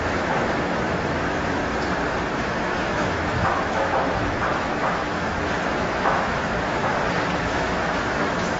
Soundscapes > Nature
Indoor rainy night. 07/16/25 Recorded with Sound Devices 633 and Audiotechnica AT875R (AB Stereo Bar).
indoor, rain, weather